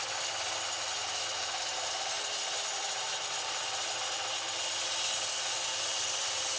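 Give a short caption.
Vertical band saw running and cutting a log as it is fed into the blade.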